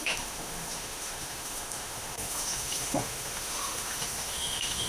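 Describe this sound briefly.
Onion pakoda dough balls deep-frying in hot oil in a kadai: a steady sizzle, with a few sharp clicks.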